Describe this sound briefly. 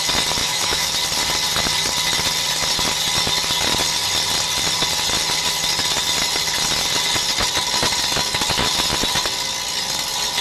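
DBL 3000 on-car brake disc lathe running, spinning a brake rotor on the hub and machining its faces: a steady high-pitched hiss with a constant motor whine.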